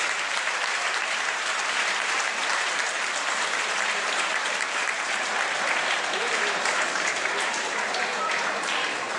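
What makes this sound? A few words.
crowd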